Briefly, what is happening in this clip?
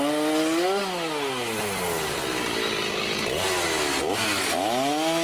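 Two-stroke gas chainsaw cutting into the weathered wooden beams of a play fort, its engine revving up and down.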